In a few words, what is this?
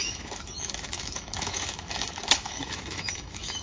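plastic packet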